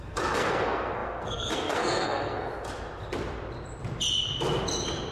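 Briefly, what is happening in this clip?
Squash rally.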